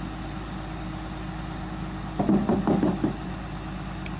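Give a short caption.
Doosan DX225LC crawler excavator's diesel engine running steadily.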